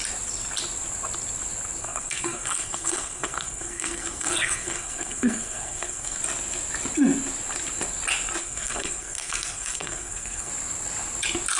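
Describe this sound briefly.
Close-miked eating: irregular crisp crunches and chewing as crispy peanut rempeyek crackers are bitten and chewed, with a few louder bites along the way.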